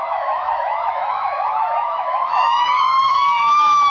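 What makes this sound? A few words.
siren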